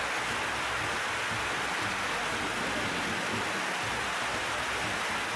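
Heavy rain pouring steadily onto paving and wooden benches: a loud, dense, unbroken hiss.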